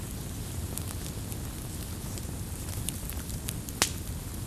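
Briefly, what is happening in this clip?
Wood campfire burning.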